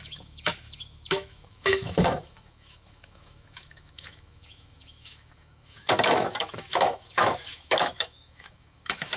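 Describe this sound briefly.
A blade chopping bamboo.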